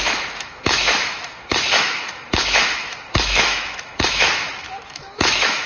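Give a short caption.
A long gun fired again and again from the saddle of a standing horse.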